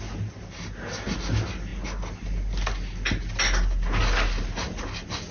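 Pencil scratching on paper in a series of short drawing strokes, over a low steady hum.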